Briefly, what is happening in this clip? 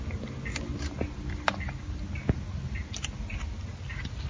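A cat chewing dry fish-food sticks: faint, irregular crunches and small clicks.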